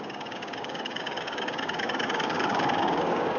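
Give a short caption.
Small live-steam garden-railway locomotive running with its train, a steady rattle of wheels and running gear.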